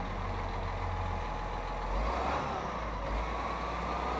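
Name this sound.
tractor engine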